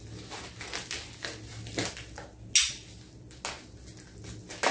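Plastic bubble wrap crinkling and rustling as a knife works into stiff packing tape wrapped around it, with a few sharp snaps; the loudest is about three seconds in.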